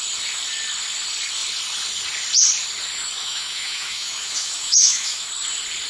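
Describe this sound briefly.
Forest ambience: a steady high-pitched insect drone.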